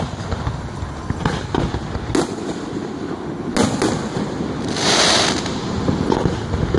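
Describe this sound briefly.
Aerial fireworks display: shell bursts going off as a string of sharp bangs at irregular intervals.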